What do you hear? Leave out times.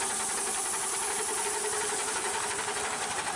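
Miniature steam locomotives working a passenger train: rhythmic exhaust chuffs and hissing steam. The sound grows steadily louder as the train comes closer, ending in a loud steady hiss as it runs past.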